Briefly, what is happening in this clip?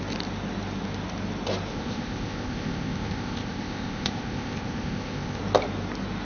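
Dell desktop computer running with a steady low hum from its power supply and fans.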